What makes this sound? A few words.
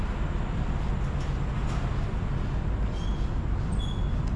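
traffic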